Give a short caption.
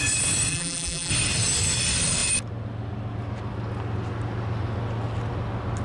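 Double-stack intermodal container train rolling past close by.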